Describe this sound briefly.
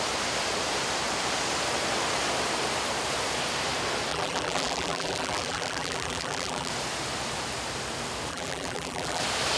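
Small waves washing up onto a sandy beach.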